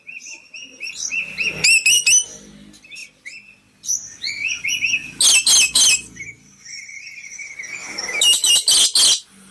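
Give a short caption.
Black lory calling.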